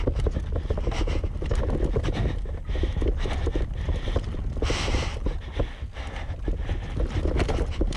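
Norco Range mountain bike ridden fast down a rough dirt trail: a dense, irregular clatter of knocks and rattles from the bike and tyres hitting roots and ruts, over a steady wind rumble on the action-camera microphone. A short hissing burst about four and a half seconds in.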